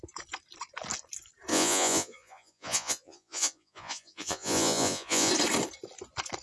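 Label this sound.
noodle slurping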